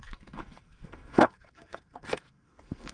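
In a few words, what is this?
firewood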